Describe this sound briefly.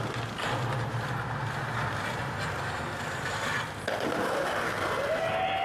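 Skateboard wheels rolling on concrete, with sharp clacks and slaps of boards popping and landing.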